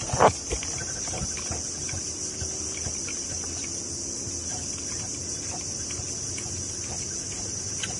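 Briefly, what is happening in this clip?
Steady high-pitched chorus of insects.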